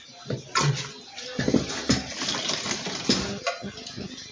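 Handling noise from a plastic jerrycan and a metal hurricane lantern being moved about on a tiled floor: irregular knocks and clatter, starting about half a second in.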